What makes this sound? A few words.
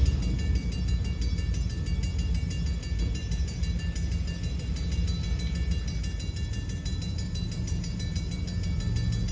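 crossing bell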